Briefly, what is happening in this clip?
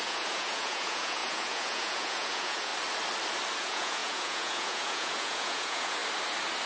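Waterfall pouring down a rock face.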